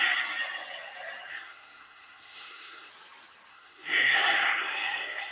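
A man's loud, effortful breathing: two long breaths of about two seconds each, the first just after the start and the second about four seconds in, as he works through reverse-tabletop hip lifts.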